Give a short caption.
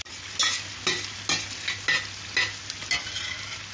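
Marinated chicken sizzling in hot oil with fried onions and chilies in a large metal pot, while a steel ladle stirs it, knocking and scraping against the pot again and again.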